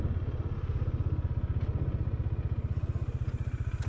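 Motorcycle engine running steadily at low revs, a fast even low pulse, as the bike rolls slowly between parked cars and pulls up.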